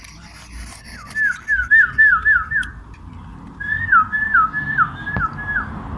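Two runs of short whistled notes, each note falling in pitch, repeated about four times a second with a pause of about a second between the runs.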